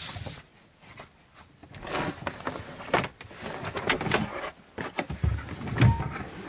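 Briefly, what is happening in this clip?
Cables and plastic trim being handled in a truck cab, with scattered rustles, clicks and knocks.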